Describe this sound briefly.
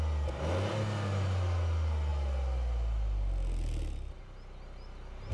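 Exhaust of a Toyota GR Yaris's turbocharged 1.6-litre three-cylinder engine, free-revved while stationary. There are three runs of quick rev blips, and each run falls back to idle.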